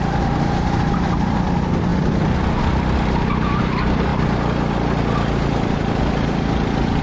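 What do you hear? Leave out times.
Racing go-kart engines running at speed, loud and without letup, their pitch rising and falling.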